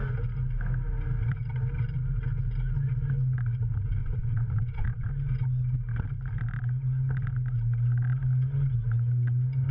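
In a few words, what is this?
car engine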